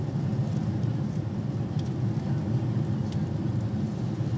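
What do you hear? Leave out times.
Airliner cabin noise at cruise altitude.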